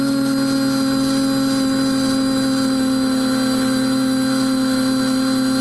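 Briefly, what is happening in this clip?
TBS Discovery quadcopter's brushless motors and propellers in flight, heard from the craft's own camera.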